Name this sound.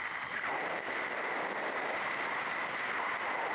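motorcycle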